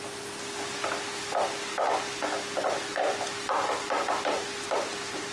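Sliced potatoes tipped into a frying pan of leeks in hot olive oil, the oil sizzling steadily. From about one and a half seconds in, a wooden spoon scrapes and knocks the potatoes out of a plastic tub into the pan in a run of sharp strokes, about two a second.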